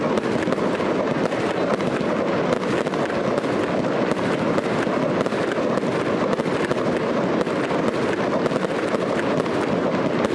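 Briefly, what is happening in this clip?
Aerial fireworks barrage: shells and rising comets going off in quick succession, a dense, unbroken run of bangs and crackle that blends into one continuous loud rumble.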